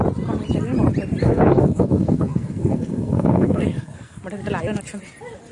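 Indistinct talking, muffled under loud, rough low rumbling noise on the microphone, which fades about three and a half seconds in.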